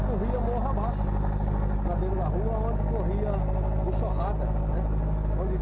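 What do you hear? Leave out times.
A moving road vehicle's engine and road noise make a steady low drone that holds level throughout.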